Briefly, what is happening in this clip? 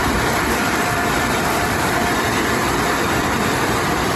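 Touchless car wash dryer blowers running: a steady, loud rush of blown air with a faint high whine over it.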